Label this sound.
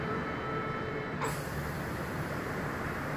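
electric train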